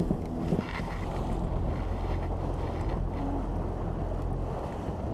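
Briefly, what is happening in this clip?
Small fishing boat under way across choppy water. The motor hums steadily under heavy wind buffeting on the microphone, and the hull slaps and splashes through the waves.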